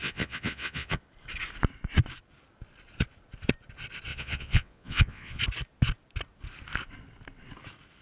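Gloved hand rubbing, scraping and knocking on a helmet-mounted action camera: loud handling noise of sharp clicks and scrapes coming in irregular bouts.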